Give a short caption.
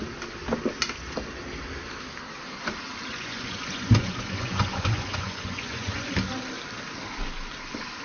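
Water running into a kitchen sink, with scattered clanks and knocks.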